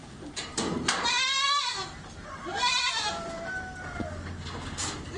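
Young goat bleating three times, each a quavering call that falls in pitch, with a couple of sharp knocks near the first call.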